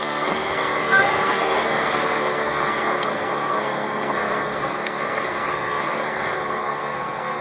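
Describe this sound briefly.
Small outboard motor on a jon boat running steadily, slowly growing quieter as the boat pulls away.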